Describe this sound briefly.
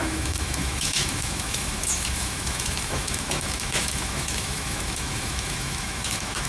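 Chicken yakitori skewers sizzling over white charcoal on a commercial grill, a soft steady hiss broken by many sharp crackles and pops as fat drips onto the coals.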